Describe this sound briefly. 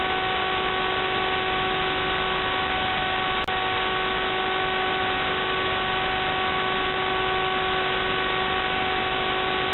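Steady electrical hum of several even, unchanging pitches over a constant hiss, recorded by a small onboard camera on an RC aircraft.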